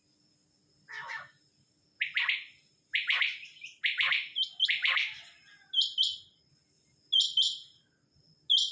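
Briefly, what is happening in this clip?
Caged quails calling.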